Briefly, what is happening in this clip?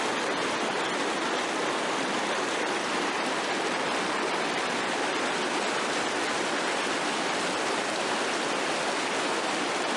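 Shallow, fast-flowing river rushing and babbling over stones, a steady, unbroken water noise.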